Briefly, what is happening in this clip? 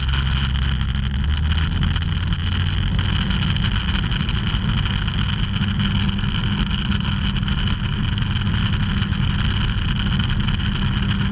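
Ultralight aircraft's engine and propeller droning steadily in flight, heard from inside the open-framed cockpit with airflow noise, the low drone shifting slightly a few times as the power changes.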